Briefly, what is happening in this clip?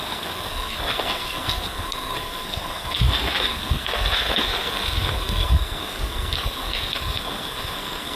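Shallow gravel-bottomed salmon creek running, a faint steady rush of water.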